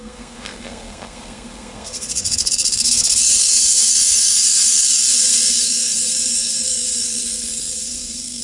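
High, dry rattling hiss that starts about two seconds in with a fast pulsing texture, swells to its loudest around the middle and then slowly fades.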